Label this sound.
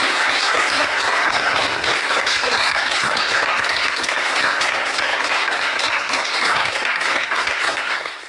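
applause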